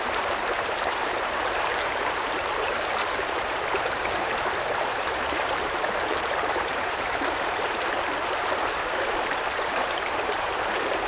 Merri Creek, Northcote, Victoria - Running creek and train tracks
This is recorded on the bank of the small Merri Creek, running through Northcote. Clear sunny spring day, there is a moment where the train squeeks around the bend, travelling slowly between stops.
Recorded using Zoom H4n, standard stereo mics.